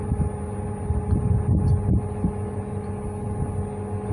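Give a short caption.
Steady background hum with a few constant tones.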